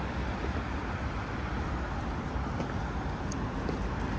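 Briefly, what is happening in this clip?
Steady city road traffic: cars passing on a busy street.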